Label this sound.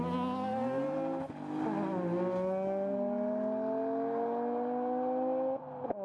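car engines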